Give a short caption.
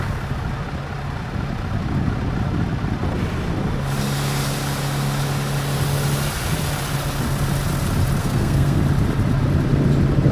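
Heavy dump truck's diesel engine running steadily under a full rock load.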